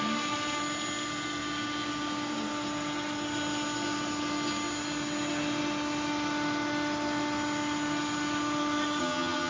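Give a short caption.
Router spindle on a kit CNC machine running at a steady high pitch while it routes a wooden sheet, with faint whines rising and falling a few times as the cutting head moves.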